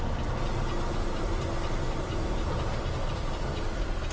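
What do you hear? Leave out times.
Peterbilt 389X heavy tow truck's diesel engine heard from inside the cab, a steady low drone as the engine brake and foot brakes slow the truck.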